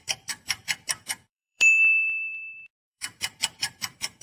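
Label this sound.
sound effect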